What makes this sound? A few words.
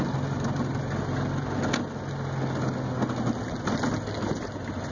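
golf cart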